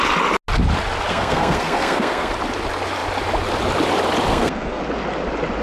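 Sea water washing and lapping around the rock in a steady rush, broken by a brief dropout about half a second in and followed by a low thump.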